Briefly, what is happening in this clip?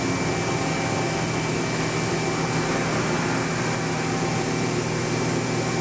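Mori Seiki NH5000 horizontal machining center running, a steady whirring hum of its motors, pumps and fans with a thin steady high whine over it.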